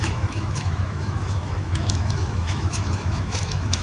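Nylon webbing belt being handled and worked through a plastic buckle: faint rustling and scattered light clicks over a steady low hum.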